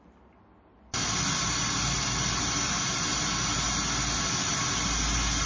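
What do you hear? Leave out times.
A single click as a power plug is pulled from its socket.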